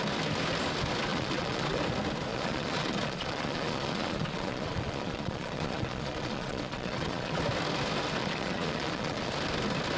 Soundscapes > Nature
Light rainfall hitting a window, subtle and soft ambience.
drops, ambience, weather, wet, light, rain, soft, window